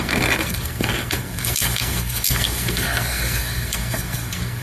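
A few sharp metallic clicks and knocks from a wrench working the injection pump's 13 mm mounting bolts, the two loudest about two seconds in, over a low steady hum.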